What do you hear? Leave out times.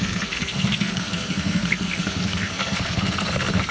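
Electric drill spinning a spiral paddle mixer through a watery white concrete slurry in a plastic bowl: a steady motor hum with the wet slapping and spattering of the slurry.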